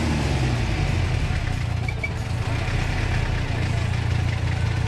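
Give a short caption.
A 4x4 jeep's engine working through deep mud.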